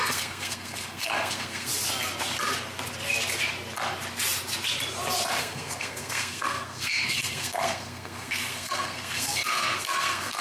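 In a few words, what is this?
pickleball paddle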